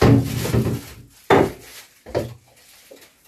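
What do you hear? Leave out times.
Kitchen cupboard doors and drawers opening and closing.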